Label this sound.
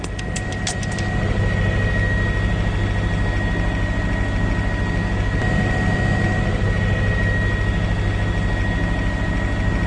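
drone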